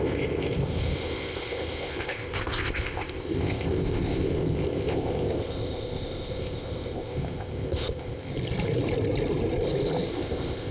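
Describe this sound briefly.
Scuba regulator breathing heard underwater.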